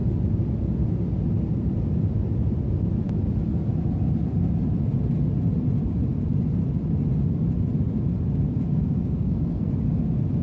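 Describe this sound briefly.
Jet airliner cabin noise in cruise flight: a steady low roar that stays even throughout.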